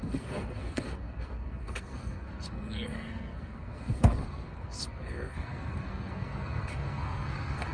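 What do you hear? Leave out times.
Handling noise from a 2021 Ford Bronco Sport's interior: a hand rubbing and tapping the plastic cargo-area and door trim and shifting the rubber mats. Scattered sharp knocks and clicks sound over a steady low rumble.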